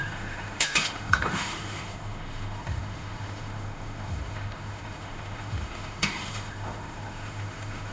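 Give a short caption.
Beef and white radish braising in a stainless steel pot, the liquid bubbling and sizzling steadily.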